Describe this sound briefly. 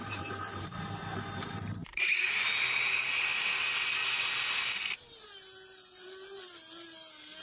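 A drill press boring through a flat steel bar, its motor running steadily.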